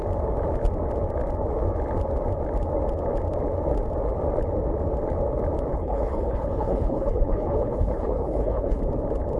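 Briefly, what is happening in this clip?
Steady rumble of wind and road noise picked up by a bicycle-mounted camera while riding on a wet road, with a few light knocks from the bike.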